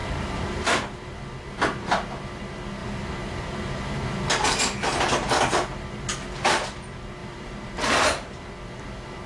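Metal hand tools clinking and clattering in a string of sharp knocks, with a short scraping rasp near the end, as tools are rummaged through in search of needle-nose pliers. A low steady hum runs underneath.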